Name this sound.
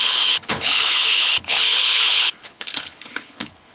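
electric screwdriver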